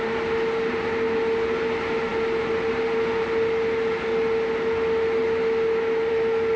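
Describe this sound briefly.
Loud, steady machinery hum with one strong constant tone above a hiss.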